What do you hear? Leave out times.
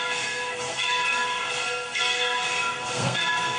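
Steam locomotive Central Railroad of New Jersey #113 approaching slowly: steam hissing.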